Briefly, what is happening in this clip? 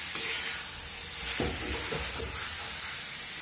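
Boiled potato pieces being stirred into sizzling tomato masala in a metal kadai: a steady frying sizzle.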